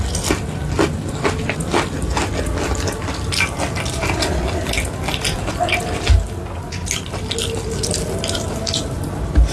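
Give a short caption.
A person eating close to the microphone: scattered small clicks and crunchy bites.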